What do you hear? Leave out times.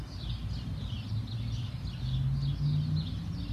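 Many small birds chirping and tweeting continuously in a high, busy chorus.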